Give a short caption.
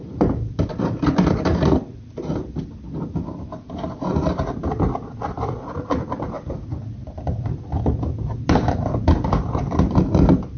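Irregular handling noise of a metal tube of adhesive being squeezed and dabbed along the edge of a metal mesh grill fitted in a plastic bumper cover: scattered light scrapes, clicks and knocks.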